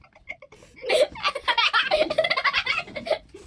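Children laughing hard in quick, choppy bursts of giggles; quieter at first, then loud from about half a second in.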